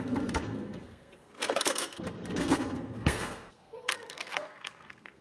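Ice cubes clinking and rattling against a glass jar as an iced coffee is stirred with a straw, in two spells of quick clinks.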